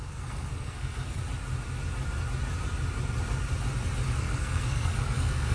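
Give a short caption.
GM Performance crate 350 small-block V8 idling with a steady, deep rumble, still cold after a cold start, its exhaust running through Thrush welded mufflers.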